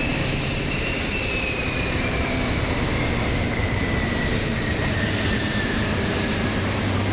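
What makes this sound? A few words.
diesel locomotive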